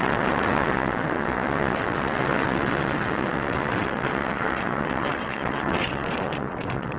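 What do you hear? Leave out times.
Wind rushing over the onboard camera of a discus-launch glider in flight: a loud steady rush that starts abruptly at the launch.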